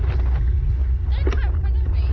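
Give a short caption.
Steady low rumble of wind buffeting a handlebar-mounted camera while the bike is ridden, with a constant mid-pitched hum underneath.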